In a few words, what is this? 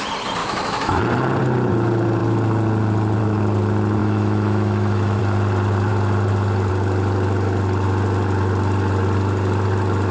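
car exhaust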